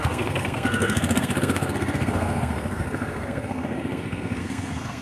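A motorcycle engine running as it passes close by, loudest about a second in and then slowly fading away.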